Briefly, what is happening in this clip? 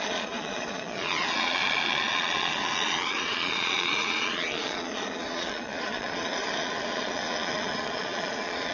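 Handheld gas torch flame hissing steadily as it heats sterling silver in a crucible.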